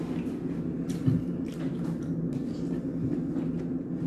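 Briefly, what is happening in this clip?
Close, wet chewing and lip-smacking of a person eating, a scatter of short clicks and squishes, over a steady low hum.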